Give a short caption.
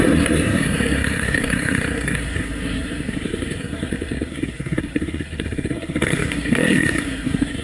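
Trail bike engine running under throttle.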